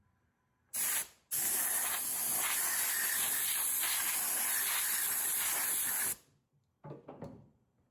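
Compressed-air blow gun blowing chips and coolant off a freshly milled part: a short burst, then a steady hiss of about five seconds that cuts off suddenly, followed by a couple of faint knocks.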